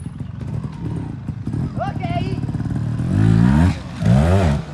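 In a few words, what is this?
motorcycle engine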